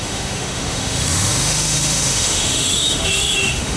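Busy road traffic: motorcycle and car engines running, with one engine swelling and fading about one and a half seconds in. Short repeated vehicle horn beeps near the end.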